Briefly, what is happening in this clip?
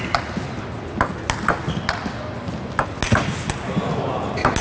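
Table tennis rally.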